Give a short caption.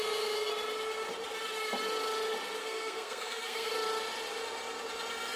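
Battery-powered electric winch motor running with a steady whine under load as it pulls a tilt-over tower upright.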